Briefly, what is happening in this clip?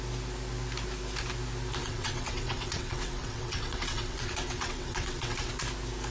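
Typing on a computer keyboard.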